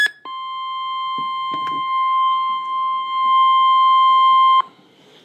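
Weather alert radio receiving a severe thunderstorm warning: the last two of its quick pulsed alert beeps, then the steady NOAA Weather Radio warning tone. The tone holds one pitch for about four seconds, growing louder, and cuts off suddenly, leaving faint hiss.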